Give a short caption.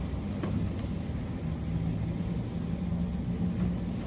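Street traffic at a busy city intersection: a steady rumble of car, van and motorcycle engines.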